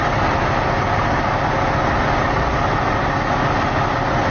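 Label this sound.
fire truck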